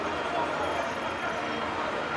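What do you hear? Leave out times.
A large coach bus running at a standstill, with a crowd of people talking around it.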